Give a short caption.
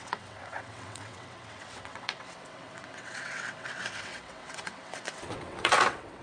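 Snap-off utility knife working at packing tape on a cardboard parcel: scattered light clicks and scratches.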